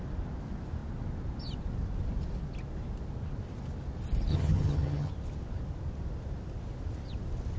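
A few short, high chirps from sparrows, spaced a second or more apart, over a steady low outdoor rumble. A brief louder low bump about halfway.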